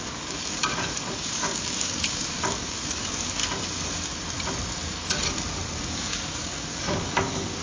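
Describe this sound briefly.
Chicken pieces sizzling on a hot grill grate: a steady hiss with scattered short crackles.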